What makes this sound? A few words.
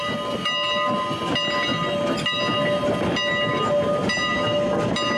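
steam train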